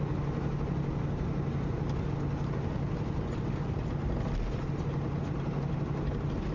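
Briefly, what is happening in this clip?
Steady engine drone and tyre-on-road noise of a vehicle cruising at highway speed, heard from inside the cab.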